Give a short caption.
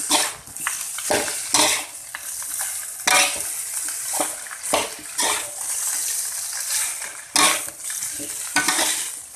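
A spatula scraping and knocking against a wok as chunks of meat are stirred into spice paste frying in oil, over a continuous sizzle.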